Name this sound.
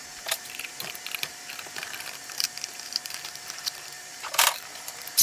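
impact wrench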